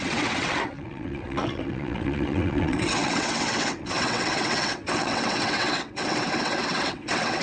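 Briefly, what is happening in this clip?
A turning tool cutting into an areca palm root blank spinning on a wood lathe: a loud scraping, rasping noise with many brief breaks as the cut comes and goes.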